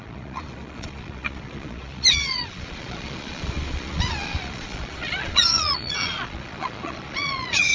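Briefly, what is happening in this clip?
A flock of gulls calling while being fed by hand.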